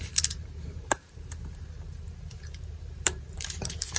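A few faint, short clicks and some rubbing as a Nikon D3 camera body with a lens-mount adapter fitted is handled and turned over; otherwise near quiet.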